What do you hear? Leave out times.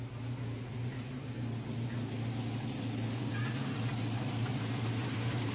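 Kia Sportage 2.0 engine idling, growing louder as the microphone moves from inside the cabin to the open engine bay.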